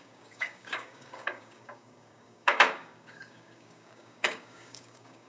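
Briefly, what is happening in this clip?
Tableware and placemats being gathered off a glass-topped dining table: a series of separate clinks and knocks.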